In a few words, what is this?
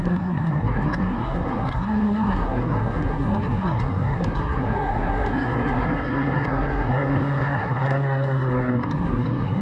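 race car engine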